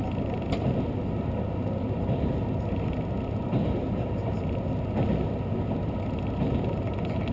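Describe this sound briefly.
Steady running noise inside the cabin of a diesel limited-express train: a low engine drone and rumble of wheels on the rails, with a few faint clicks.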